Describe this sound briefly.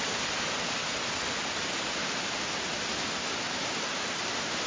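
Waterfall cascading over dark rock and splashing into its pool, a loud, steady rush of water.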